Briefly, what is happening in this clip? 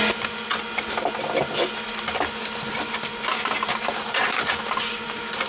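47-year-old carpet being pulled up, cut and rolled, giving scattered crackles and snaps as it tears loose.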